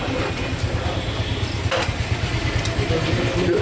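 A single sharp click about two seconds in: a carrom striker flicked across the wooden board and clacking against a piece. A low steady background hum runs under it.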